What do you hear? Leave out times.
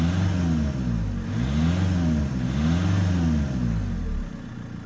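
Mercedes-Benz C220 CDI Sportcoupe's four-cylinder diesel engine heard at its twin tailpipes: idling.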